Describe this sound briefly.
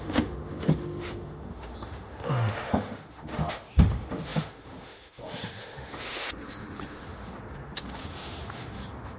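A bunch of keys jangling and clinking as they are carried and used to unlock a door.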